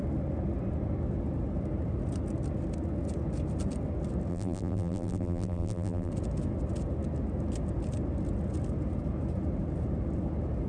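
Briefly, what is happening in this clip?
Steady, loud airliner cabin drone in flight.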